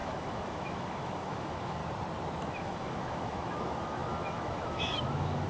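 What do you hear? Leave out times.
Steady outdoor background hiss.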